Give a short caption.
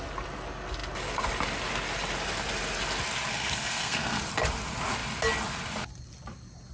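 Bulgogi and ribbon pasta sizzling in a stainless steel frying pan while being stirred with a wooden spatula, with scattered clicks of the spatula against the pan.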